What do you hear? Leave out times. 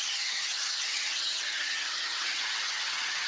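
Self-serve car wash equipment running with a loud, steady hiss.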